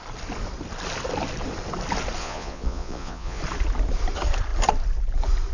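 Water splashing and rushing against a kayak's hull as it moves through choppy water, with wind buffeting the microphone as a low rumble.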